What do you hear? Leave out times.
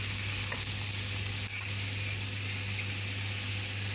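Oiled stuffed radish paratha sizzling on a hot iron tawa.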